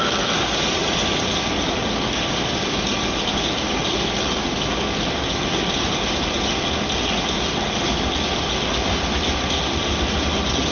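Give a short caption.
Steady hiss of rain.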